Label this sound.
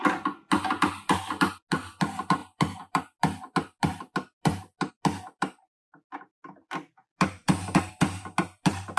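ratchet wrench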